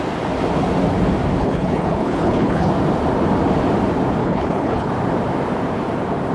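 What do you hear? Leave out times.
Ocean surf.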